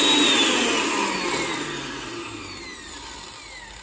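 Hannover 4-in-1 food processor's motor spinning the empty spice-grinder jar's blades on the pulse button, then released: a loud whir that winds down, falling in pitch and fading as the blades coast to a stop.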